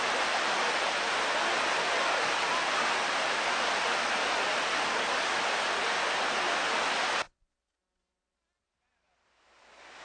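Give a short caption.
River rapids rushing steadily.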